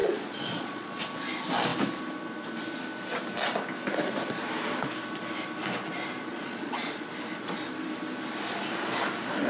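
Scattered thumps and rustling as a child handles a heavy fabric workout bag on a carpeted floor, with a few louder knocks, over a faint steady hum.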